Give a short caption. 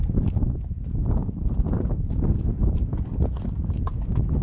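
A ridden horse's hooves clopping steadily on a stony dirt track, heard from the saddle, over a constant low rumble.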